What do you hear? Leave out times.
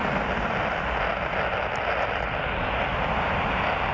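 Jet engines of a British Airways twin-engine airliner at take-off thrust during its take-off roll.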